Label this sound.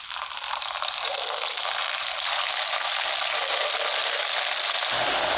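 deep frying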